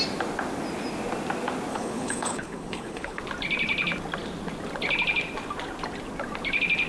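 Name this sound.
waxwing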